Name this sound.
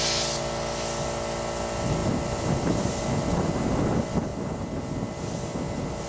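airbrush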